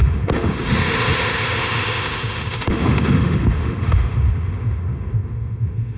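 Aerial firework shells bursting overhead: three sharp booms a few seconds apart, with a hissing noise for a couple of seconds after the first.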